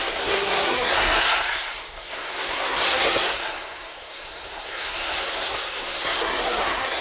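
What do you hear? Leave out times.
Ocean waves breaking and washing over rocks.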